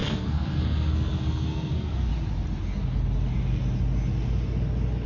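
Road traffic going by: a steady low rumble of car engines and tyres, with a faint engine hum that shifts in pitch about halfway through.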